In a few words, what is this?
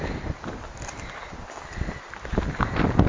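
footsteps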